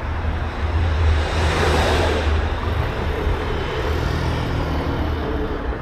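A motor vehicle passing close by: a low engine hum with a rushing swell that peaks about two seconds in, then fades.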